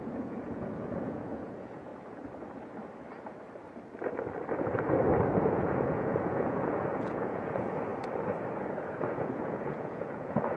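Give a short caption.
Rockfall off a granite cliff: a continuous rumble of rock breaking up and tumbling down the cliff face.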